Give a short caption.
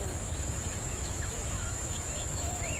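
Rural outdoor ambience: a steady high-pitched insect drone, with scattered short bird chirps and a low rumble underneath.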